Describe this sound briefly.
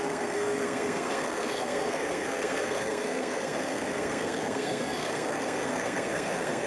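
Intermodal freight cars, double-stack container cars and trailer flatcars, rolling steadily past on a curve: a continuous rumble and rattle of wheels on rail.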